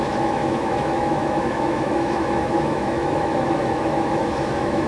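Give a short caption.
Steady mechanical hum and hiss of room background noise, unchanging throughout.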